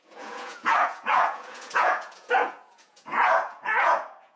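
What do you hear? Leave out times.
Corgi barking repeatedly at a running stick vacuum cleaner.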